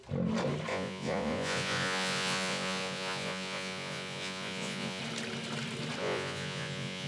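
Water splashing as a bucket is poured into the sump basin, then the submersible sump pump switching on and running with a steady hum as it pumps the water out, water rushing through the discharge pipe into a bucket. A test that the cleaned pump and its float switch work.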